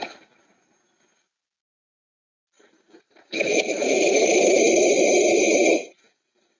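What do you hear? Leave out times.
Recorded gorilla display.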